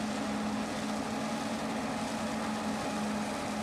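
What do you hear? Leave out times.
Fendt 720 Vario tractor running under load with its Herder mowing/suction combination at work, the flail mower head cutting grass and the suction fan drawing the clippings through the hose. A steady machine drone with a constant hum-like tone.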